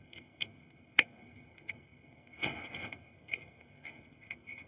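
Small plastic clicks and cable-handling noise as a USB plug is pushed into a phone-charger adapter and the wire is moved about: several short clicks, the sharpest about a second in, and a brief rustle near the middle.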